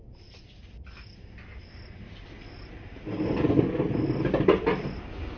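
An insect, cricket-like, chirping in short high chirps, evenly about one every three-quarters of a second. A little past halfway a louder rough noise with a few sharp clicks comes in over it.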